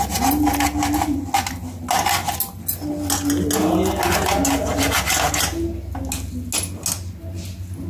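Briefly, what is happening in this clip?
Paratha rolls handled and torn apart on a stainless steel plate: a run of irregular clicks, taps and scrapes against the metal.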